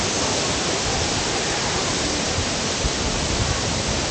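Waterfall pouring, heard as a steady, even rush of water noise.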